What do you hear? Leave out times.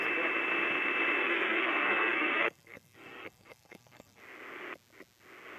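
AM radio receiver hissing with static and a steady high whistle.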